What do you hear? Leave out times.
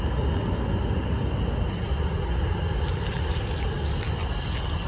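Steady low background rumble of a city street.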